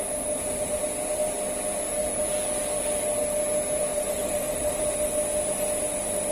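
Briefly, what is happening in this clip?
Permanent magnet synchronous motor running steadily at about 2000 RPM, its maximum rated speed, under closed-loop inverter speed control: an even whir with a constant mid-pitched tone and a thin high whine over it.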